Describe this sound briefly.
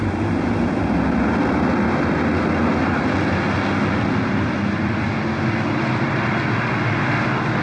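Several dirt-track race car engines running together at racing speed, a steady loud drone of many cars with no single car standing out.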